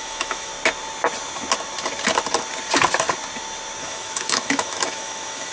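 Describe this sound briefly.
Plastic laptop keyboard being pried up and worked loose from an HP laptop's top case: irregular sharp clicks, snaps and key rattles, a few louder taps among them.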